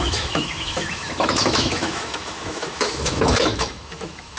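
Replica Pfalz D.VIII biplane's engine being pulled through by hand at the wooden propeller, the engine not running: a short rush of air with each pull, three times, over a low rumble.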